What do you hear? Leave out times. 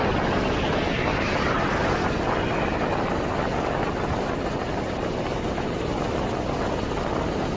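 Steady rush of road and wind noise heard from on board a moving vehicle, even in level throughout.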